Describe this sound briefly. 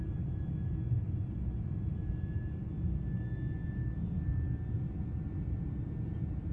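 Boeing 747-400's General Electric CF6-80C2 turbofans during the climb after takeoff, heard inside the cabin: a steady deep rumble with a thin high whine that slowly falls in pitch.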